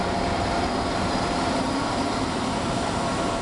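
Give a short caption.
LE 5100-class electric locomotive running in at the head of a passenger train, with a steady hum carrying a constant tone.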